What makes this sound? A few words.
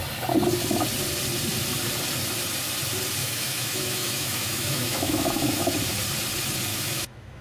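water tap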